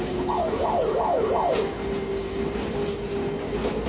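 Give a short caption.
Ship-to-shore container crane running with a tandem-lift spreader: a steady machine whine over a rumble.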